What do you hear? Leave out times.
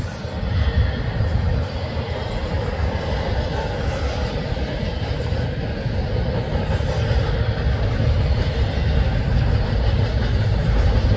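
Freight train of autorack and double-stack container cars rolling past: a steady low rumble of steel wheels on the rail, with occasional faint clicks.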